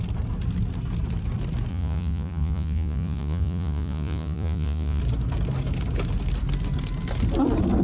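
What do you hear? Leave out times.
Car interior noise while driving on a wet road in rain: a steady low road-and-engine rumble with rain hitting the windshield.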